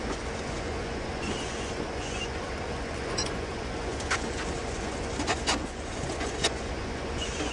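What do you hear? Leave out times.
Steady shop machinery noise: a low drone with a faint steady tone, and scattered sharp metallic clicks and knocks.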